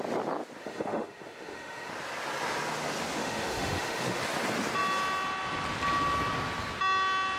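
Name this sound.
crossing bell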